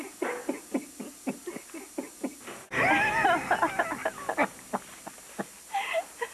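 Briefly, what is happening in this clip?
People laughing in quick, breathy bursts.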